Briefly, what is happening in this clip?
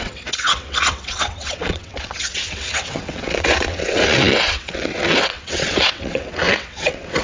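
Thick, fluffy freezer frost being scraped and scooped by hand: a run of short crisp crunching scrapes, with a couple of longer scraping sweeps.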